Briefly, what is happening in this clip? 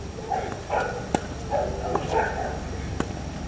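Tennis ball pops, sharp single knocks of a ball struck by rackets and bouncing on a hard court, about half a dozen at uneven intervals, over faint, indistinct voices.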